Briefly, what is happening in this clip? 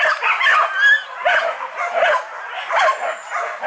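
A pack of hunting dogs barking continuously, many dogs' voices overlapping without a break.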